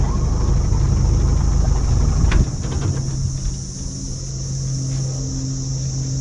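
Outboard motor of a small aluminium boat running, then throttled back about two and a half seconds in to a quieter, steady low hum as the boat slows to come in to the beach.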